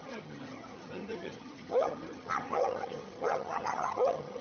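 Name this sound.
dog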